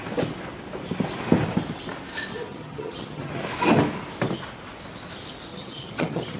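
Irregular knocks and clicks over a low background noise, the loudest about three and a half seconds in.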